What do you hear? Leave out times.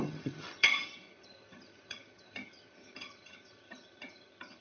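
TIG welding on a steel tube frame: the arc's steady buzz and hiss in several stretches.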